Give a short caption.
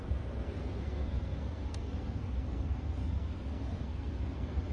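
Steady low rumble and hiss inside the cab of a 2019 Ford F-150 Lariat with the truck switched on, with a few faint clicks along the way.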